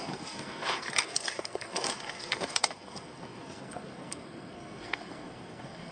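Crunching and snapping of twigs and dry forest litter underfoot, a scatter of sharp crackles over about three seconds, then only faint outdoor ambience.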